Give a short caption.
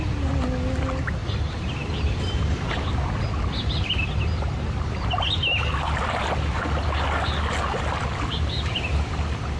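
Small birds chirping again and again over a steady low rumble.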